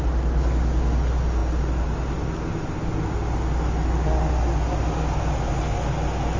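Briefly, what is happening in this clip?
Wind buffeting the microphone on a ferry's open upper deck: a loud low rumble that swells and dips.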